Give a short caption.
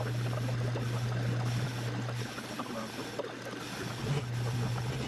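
Metal lathe running and turning a metal sleeve: a steady low motor hum under the rough hiss and chatter of the cutting tool taking metal off the spinning part.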